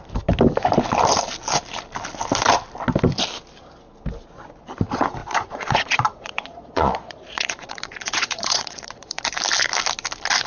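Hands opening a cardboard trading-card box and tearing open the foil pack inside: a run of short crinkles, rips and taps, with a pause about three and a half seconds in.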